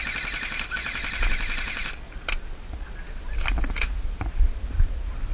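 An airsoft electric gun firing on full auto: a rapid buzzing rattle lasting about two seconds, starting again near the end. Between the bursts, a few sharp clicks.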